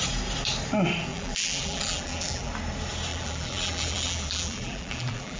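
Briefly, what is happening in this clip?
Plastic apple slicer clicking and creaking in scattered sharp taps as an apple is pressed down onto its blades; the fruit barely goes through, the cutter working very hard.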